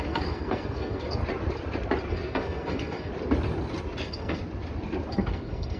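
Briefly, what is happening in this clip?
2 ft gauge steam locomotive and its train running along the track, heard from the footplate: a steady low rumble with irregular clicks and knocks from the running gear and wheels on the rails.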